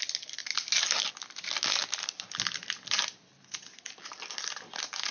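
Foil wrapper of a Lorcana trading-card booster pack crinkling as it is torn and peeled open by hand: a run of crackly rustles, busiest in the first half and softer near the end.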